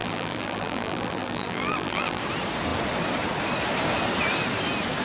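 Steady rushing noise of sea and wind, with faint high chirps like small birds repeating from about one and a half seconds in.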